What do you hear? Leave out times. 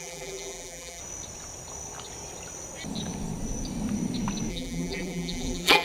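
A bow shot.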